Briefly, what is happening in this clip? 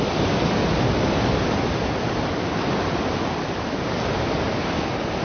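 Sea waves breaking and washing up over a beach of rounded stones.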